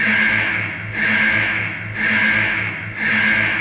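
Heavy, hissing breaths, one about every second, over a low pulsing hum.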